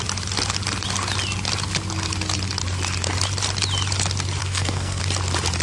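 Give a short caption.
Muddy water sloshing and splashing as a bamboo ladder leveller is dragged through a flooded rice paddy.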